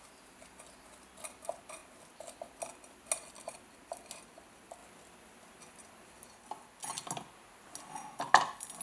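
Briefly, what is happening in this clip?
Bezel ring of an old ship's compass being twisted and worked loose from its housing by hand: scattered small clicks and scrapes.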